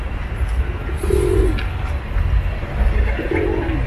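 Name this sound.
pigeon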